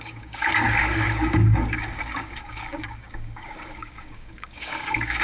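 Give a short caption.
Canoe hull moving through choppy lake water, with water lapping and slapping against the bow.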